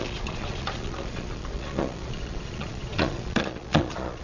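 Needle-nose pliers working a small rubber vent hose off the plastic vent nipple on a small engine's fuel tank: a few faint clicks and scrapes over a steady background hiss.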